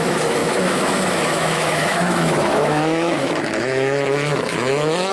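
Rally car engine at full throttle on a gravel stage as the car approaches and passes, over a hiss of gravel from the tyres. Its revs run fairly steady at first, then from about halfway climb and drop sharply several times with quick gear changes.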